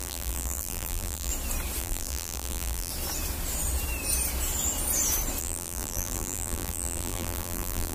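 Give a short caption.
Small birds chirping now and then, high and brief, over a steady low rumble of outdoor background noise.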